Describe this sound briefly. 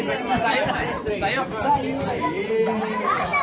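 A group of children shouting and calling out excitedly in play, with adults chattering around them.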